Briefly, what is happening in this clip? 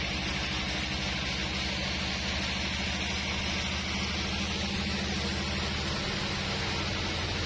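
Large sawmill band saw and its drive running steadily: a low machine hum under a steady hiss.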